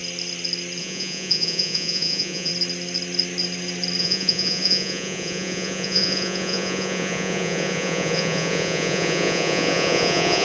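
A small boat's engine running on the river, drawing closer and growing steadily louder, its pitch rising slightly near the end. High pulsing chirps sound over the first half.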